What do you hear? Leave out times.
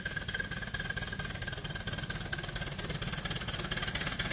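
A 4.75-inch gauge ride-on scale train running past on its track, with a steady mechanical rumble.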